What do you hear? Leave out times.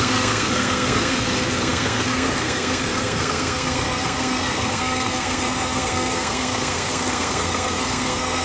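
Peugeot 206 engine idling steadily and evenly, running normally with its repaired ECU.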